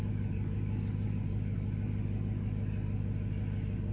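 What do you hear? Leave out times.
Dodge Hellcat's supercharged V8 idling steadily, heard from inside the cabin.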